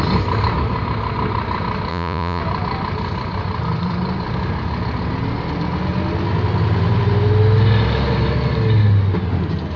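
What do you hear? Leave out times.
Scania K310 coach's diesel engine pulling hard under full load.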